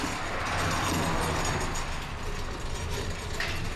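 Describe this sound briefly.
Steady mechanical clatter of tools working on metal.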